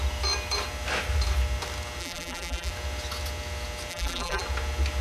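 Scattered light metal clicks and knocks of a breaker bar and socket adapter being fitted onto the serpentine belt tensioner, over a steady low hum.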